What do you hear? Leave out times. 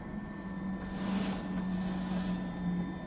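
Bakerloo line tube train heard from inside.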